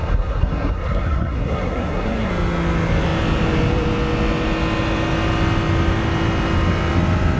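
Yamaha MT-09's three-cylinder engine running under way, with a steady rushing noise underneath. The engine note sags slightly, changes about a second in, then holds steady until it cuts off suddenly near the end.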